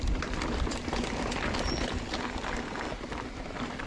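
Giant Trance 3 full-suspension mountain bike rolling fast down rocky dirt singletrack: knobby tyres crunching over dirt and rocks, with a dense, uneven run of clicks and rattles as the bike bounces over the rough ground.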